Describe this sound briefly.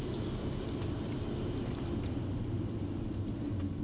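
Minibus engine and road noise heard from inside the cabin while driving.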